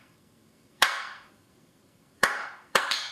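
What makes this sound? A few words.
hand clap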